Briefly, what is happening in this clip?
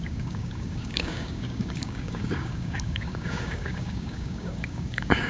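Pond water splashing and sloshing at the surface as koi take food from a hand, over a steady low sound of moving water.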